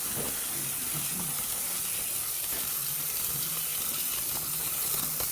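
Steady hissing rumble of an H0 model train running along its track, picked up by a phone riding on the train.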